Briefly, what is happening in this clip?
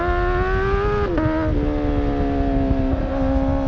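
Exhaust of a 2017 Honda CBR1000RR Fireblade's inline-four, fitted with a Toce Performance Razor Tip exhaust, while riding.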